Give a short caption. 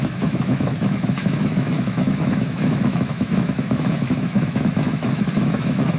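Heavy hailstorm: a dense, continuous clatter of hailstones pelting down, with many sharp individual impacts over a low, blustery rumble.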